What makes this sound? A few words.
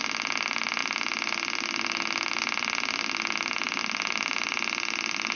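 welding arc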